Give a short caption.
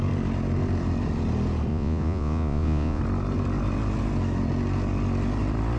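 Yamaha YFZ450R quad's single-cylinder four-stroke engine running hard on a race lap, its pitch rising and falling again and again as the throttle is opened and closed.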